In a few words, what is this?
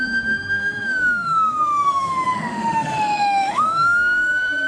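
siren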